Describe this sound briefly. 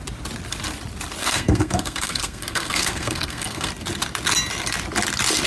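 Plastic strapping band rustling and crinkling as the strips are handled and woven, with scattered light clicks and scrapes.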